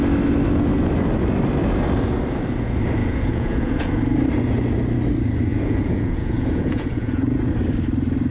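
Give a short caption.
2022 Yamaha TW200's air-cooled single-cylinder four-stroke engine running under way, its pitch rising and falling several times as the bike speeds up and slows.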